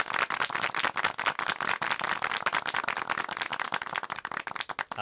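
Live audience clapping, a dense patter of many hands that thins out and dies away near the end.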